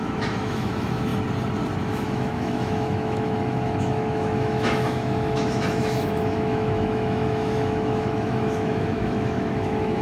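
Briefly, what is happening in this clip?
Steady mechanical hum: an even drone holding one constant pitch over a bed of noise, with a few faint clicks.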